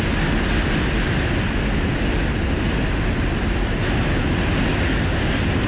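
New York subway train running across the Manhattan Bridge: a loud, steady rumble of wheels on rails.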